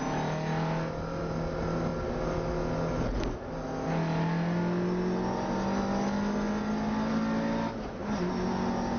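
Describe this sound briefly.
Classic racing car's engine heard from inside the cockpit at full throttle, its pitch climbing as the car accelerates.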